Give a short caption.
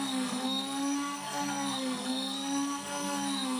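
DIY CNC router spindle, driven by a brushless DC RC airplane motor, running and cutting a wavy groove into a wooden board.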